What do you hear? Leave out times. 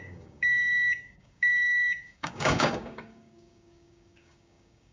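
Microwave oven running with a steady hum that winds down as it stops.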